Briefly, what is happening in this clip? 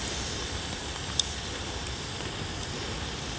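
Shellfish sizzling on a wire grill over a charcoal fire: a steady hiss with scattered small pops.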